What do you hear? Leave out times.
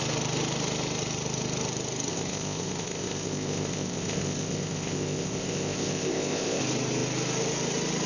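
John Deere 112 garden tractor's single-cylinder Kohler engine running steadily while mowing, its note wavering slightly up and down under the load of the mower deck.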